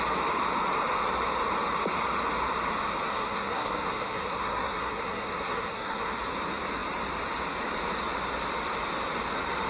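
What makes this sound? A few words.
ambient noise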